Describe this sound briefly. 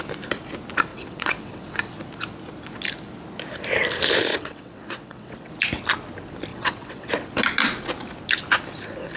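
Close-miked eating: a person chewing and biting through pork noodle soup, with many short soft clicks and a few louder brief noisy bursts scattered through.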